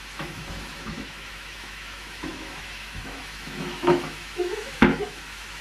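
Food frying in a pan with a steady sizzle, broken by several sharp clinks or knocks of cooking utensils, the loudest about four and five seconds in.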